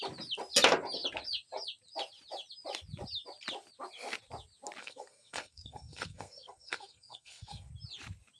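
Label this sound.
chicken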